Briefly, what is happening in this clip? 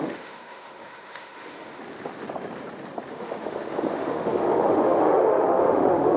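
Rushing noise of skiing downhill with a handheld camera: wind across the microphone and skis sliding over the snow.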